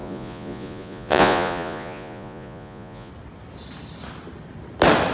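Two loud fireworks bangs about four seconds apart, each echoing and dying away over about half a second.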